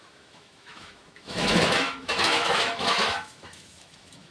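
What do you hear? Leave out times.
Two sharp knocks.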